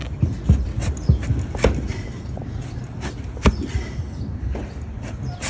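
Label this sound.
hoof trimming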